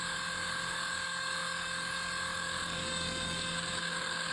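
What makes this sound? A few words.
RC helicopter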